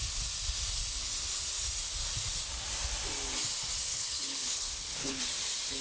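Narrow-gauge steam locomotive moving off slowly with steam blowing from its open cylinder drain cocks: a loud, steady hiss over a low rumble. Short repeated low notes come in about halfway through.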